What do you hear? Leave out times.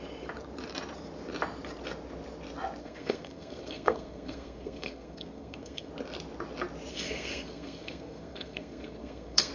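People eating at a table: chewing and biting, with scattered clicks and clinks of cutlery against dishes at irregular moments over a steady low background hum.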